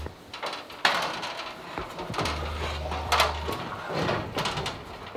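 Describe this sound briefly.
Aluminium ladder knocking and clattering as it is handled and climbed: a run of sharp metallic knocks, over a low hum that comes and goes.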